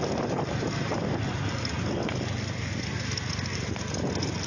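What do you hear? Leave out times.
Motor vehicle engine running steadily at low speed close to the microphone, with road noise, a low even hum that holds throughout.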